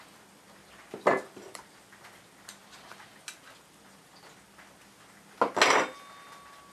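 Metal kitchen utensils handled on a wooden table: a hamburger patty press knocked down about one and a half seconds in, a few light clicks, then a metal spatula clattering down near the end with a short ringing tone after it.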